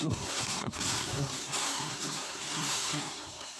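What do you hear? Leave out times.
Wild bees buzzing around their smoked nest, a steady hum over rustling and wind on the microphone.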